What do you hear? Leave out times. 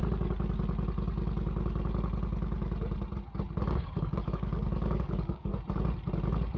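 Vincent 1000cc V-twin motorcycle engine running loud through an open straight-through exhaust as the bike rides along, with a fast, even pulsing beat. The sound drops briefly a few times.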